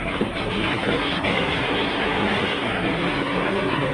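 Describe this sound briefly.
Steady rush of wind on the microphone of a camera mounted on a road bike's handlebars while riding at speed.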